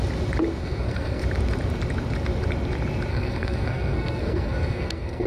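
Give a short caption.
Cat eating wet food from a metal dish, with scattered short wet smacks and licking clicks, over a steady low background rumble.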